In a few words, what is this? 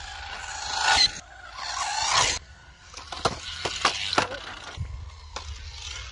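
RC car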